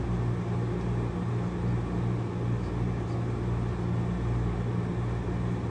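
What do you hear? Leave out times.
Domestic cat purring close to the microphone: a steady low rumble with a regular pulsing beat.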